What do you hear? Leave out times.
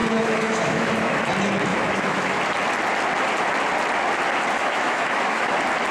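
Large stadium crowd applauding steadily, thousands of hands clapping with crowd voices mixed in.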